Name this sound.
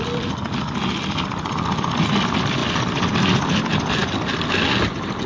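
model steam locomotive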